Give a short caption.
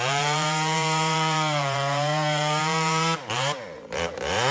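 Two-stroke chainsaw revved in quick repeated throttle blips while bucking a log.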